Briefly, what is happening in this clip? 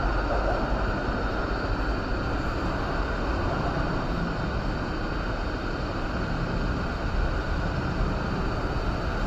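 MTR Kwun Tong line Q-train departing and rolling past on the adjacent track.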